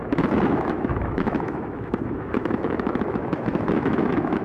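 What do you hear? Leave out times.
Aerial fireworks shells bursting in a dense barrage, the bangs following one another with hardly a gap.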